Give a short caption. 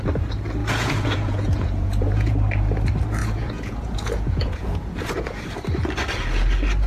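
Eating fried chicken: chewing and small mouth clicks.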